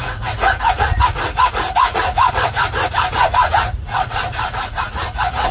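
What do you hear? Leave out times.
Hacksaw cutting through a round, rusty metal part in steady back-and-forth strokes, with a few short pauses between runs of strokes.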